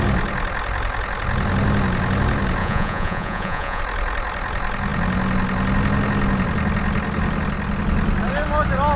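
A Jeep Grand Cherokee's engine running as it drives slowly over rough dirt, revving up and easing off twice over a steady engine drone.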